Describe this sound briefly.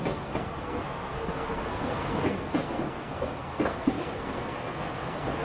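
Hankyu 5300 series electric train pulling out and gathering speed, heard on board: a steady rumble of motors and wheels on the rails.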